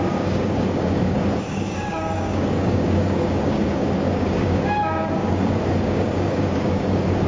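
EMD SW1500 switcher locomotive's two-stroke diesel running steadily, heard from inside the cab, with the locomotive horn sounded in short blasts about 2 s in, 5 s in and near the end.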